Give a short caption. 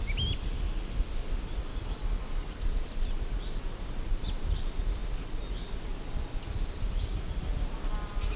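Flying insects buzzing as they pass close by, swelling and fading several times, over a steady low rumble, with short high chirps scattered through.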